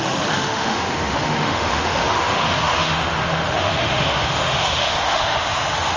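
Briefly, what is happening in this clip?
Air France Airbus A321's CFM56 jet engines on final approach with gear down, the rush growing louder as it comes close, with an engine whine that slides down in pitch as it passes.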